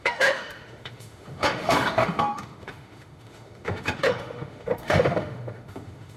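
Kitchen utensils and dishes clinking and clattering on a counter in several short bursts, with quiet gaps between them.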